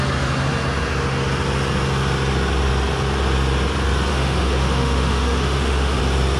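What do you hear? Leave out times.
Fiat tractor's diesel engine working hard under heavy load, held at high speed as it pulls a stuck, loaded sugarcane trolley.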